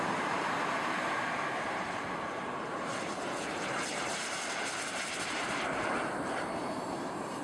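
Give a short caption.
Turbine engine of an RC model jet running at high power.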